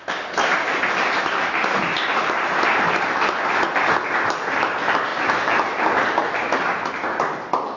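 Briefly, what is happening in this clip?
A small group of people applauding.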